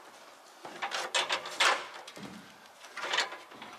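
Four or five short scraping, sliding sounds of metal and building parts being handled, such as an aluminium stepladder being shifted against the door frame.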